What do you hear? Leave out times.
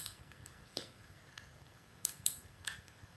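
Computer clicks: about a dozen faint, sharp clicks at irregular intervals, some in quick pairs, as on-screen text is selected and a font-size menu is opened.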